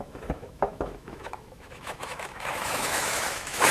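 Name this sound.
aluminium foil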